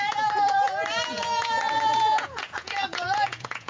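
Several women clap their hands in a quick, steady patter. For the first two seconds or so their voices hold a long, high note together over the clapping, then the clapping carries on with only a short vocal sound.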